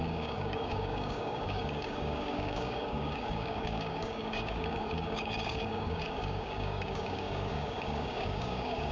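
Mountain bike ride: steady wind and tyre noise with choppy low rumble and a few light rattles.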